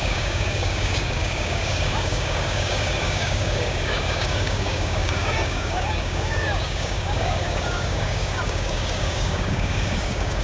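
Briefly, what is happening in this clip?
Harbourside ambience.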